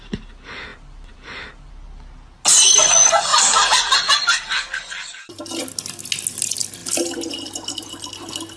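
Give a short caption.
Water running and splashing, as at a tap or sink, across several short clips.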